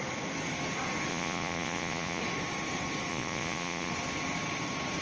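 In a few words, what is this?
factory machinery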